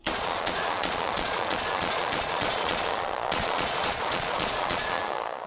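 Rapid 9mm pistol fire: a quick string of shots, about three a second, that runs together into one loud, continuous stretch of sound and fades out near the end.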